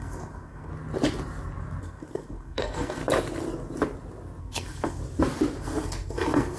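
Unboxing handling sounds: packaging and items being moved about, with irregular small knocks, clicks and rustles, the sharpest knock about two-thirds of the way in and a denser rustle near the end.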